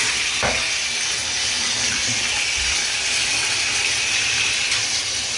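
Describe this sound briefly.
Water spraying steadily from a handheld brush shower head onto a dog's wet coat and the bathtub, making an even hiss.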